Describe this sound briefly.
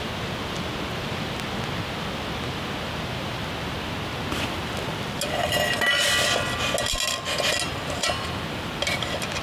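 Steel mug and thick steel water bottle clinking and knocking against each other as they are set and shifted in the embers of a fire.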